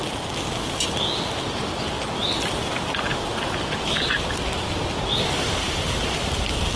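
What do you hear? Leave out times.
Two burgers sizzling on a small twig-stove grill, a steady soft hiss.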